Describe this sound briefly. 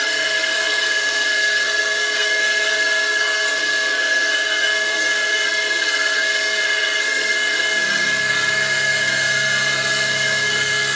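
Milling machine spindle running steadily with a whine of several constant tones while an end mill cuts a slot, roughing it to width.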